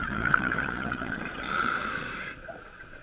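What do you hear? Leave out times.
Scuba diver breathing through a regulator underwater.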